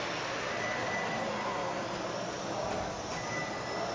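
Several 1/12-scale electric RC pan cars with 17.5-turn brushless motors running laps on a carpet track: a steady mix of motor whine and tyre noise, its pitch wavering as the cars speed up and slow down.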